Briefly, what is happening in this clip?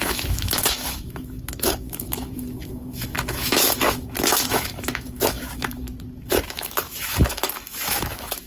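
Hands squishing and stretching a thick, fluffy clay slime, which crackles and pops in irregular clusters with a few short pauses as air pockets in it burst.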